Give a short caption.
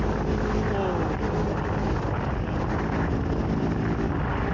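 Small motorboat running at speed: a steady engine drone over the rush of water from the hull, with wind buffeting the microphone.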